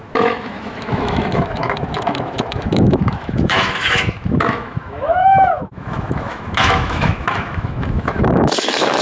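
Stunt scooter wheels rolling on concrete, broken by several sharp clacks as the scooter deck and wheels slam down on landings.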